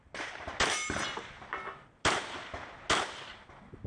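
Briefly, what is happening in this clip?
Smith & Wesson M&P Pro 9mm pistol fired mostly in quick pairs, in strings broken by short pauses for movement and reloads. After some shots there is a brief metallic ring, typical of steel targets being hit.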